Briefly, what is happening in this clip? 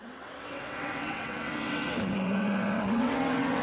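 Škoda Fabia rally car's engine running hard as the car approaches, growing steadily louder.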